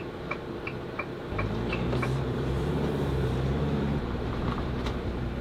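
Turn-signal indicator clicking in the cab of an Adria Sonic motorhome, about three clicks a second, stopping about one and a half seconds in. Meanwhile the engine's drone grows louder as the motorhome accelerates for a couple of seconds, then eases back.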